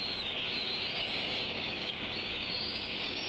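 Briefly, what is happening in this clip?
Songbirds singing around a tree: many overlapping whistled phrases and chirps over a constant twittering background, with a faint steady hum beneath.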